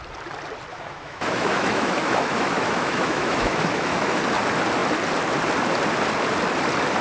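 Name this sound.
stream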